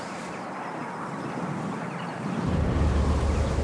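A car driving along a road: a steady hiss of engine and tyre noise that grows louder. A little under three seconds in, a deep low rumble of engine and road noise comes in, as heard inside the car's cabin.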